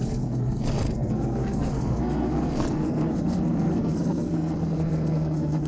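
Motorcycle engine running at steady cruising revs while riding, with wind rushing over the microphone; the engine note rises a little about halfway through.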